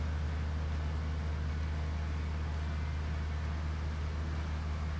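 Tractor engine running steadily with a low drone while it moves a yacht on a hydraulic boat trailer.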